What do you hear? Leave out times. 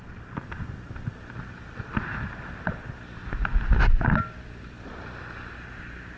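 Handling noise close to the microphone as a spinning rod and reel are worked: rubbing and small clicks.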